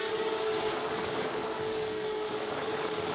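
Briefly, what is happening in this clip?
Racing quadcopter's brushless motors and propellers whining steadily close to the onboard microphone.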